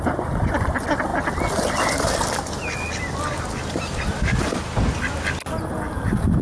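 Ducks at a pond quacking and calling, several birds at once, with short sharp clicks among the calls. A louder burst of noise rises near the end.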